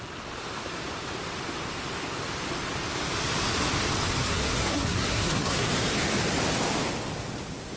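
Ocean waves washing in: a rushing noise that swells to its loudest in the middle, ebbs, then begins to rise again near the end.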